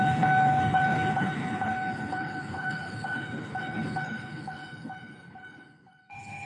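Railway level-crossing warning bell ringing in an even beat of about two strikes a second over a low rumble, fading out, then cut off about six seconds in, when a different steady tone takes over.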